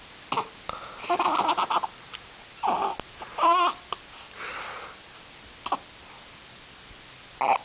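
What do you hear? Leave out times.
Young baby cooing and babbling.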